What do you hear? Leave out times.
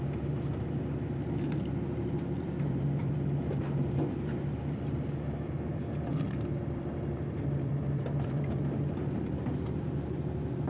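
Log band saw running steadily as logs are fed through and cut into firewood rounds, with a constant machine hum and several short, bright rasps as the blade bites the wood.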